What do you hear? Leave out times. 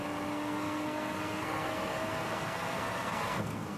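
Supercharged 3.5-litre V6 of a Lotus Exige rally car driven hard.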